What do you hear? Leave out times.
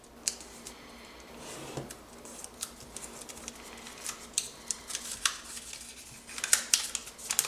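A square of origami paper being folded by hand.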